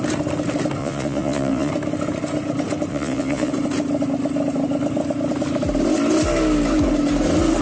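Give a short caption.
Dirt bike engine running under a rider.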